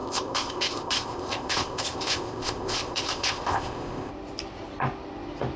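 Deck of oracle cards being shuffled by hand: a quick run of soft card snaps, about three a second, that stops about three and a half seconds in, followed by two louder single card taps as a card is drawn.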